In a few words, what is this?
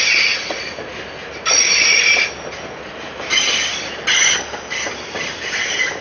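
train wheels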